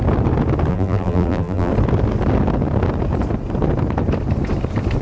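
Wind rushing hard over the microphone over the steady rumble of a Test Track SIM car travelling along the open-air outdoor track.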